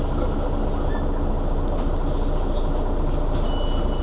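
Mercedes-Benz Citaro city bus's rear-mounted engine idling steadily while the bus stands at a stop. A steady high-pitched tone comes in near the end.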